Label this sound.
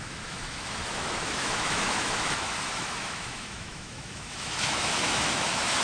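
ocean waves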